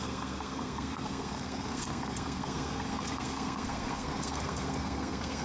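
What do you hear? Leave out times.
Small bulldozer pushing stone: its engine runs steadily under a constant clatter of irregular clanks and clicks from the tracks and the rock.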